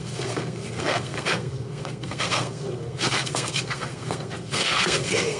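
Cardboard sheet scratching and rustling in short, irregular strokes, louder about five seconds in, as a cat paws at it with a finger moving underneath.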